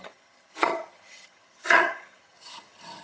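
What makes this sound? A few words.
kitchen knife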